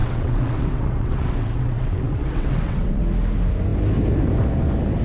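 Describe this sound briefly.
Motorboat engine running steadily underway.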